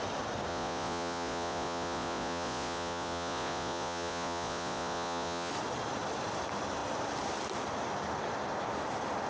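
Steady rush of distant road traffic, with a single sharp click about seven and a half seconds in.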